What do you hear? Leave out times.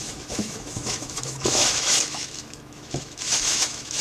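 Utility knife slitting the packing tape on a small cardboard box, with sharp clicks and scrapes as the cardboard flaps are worked open.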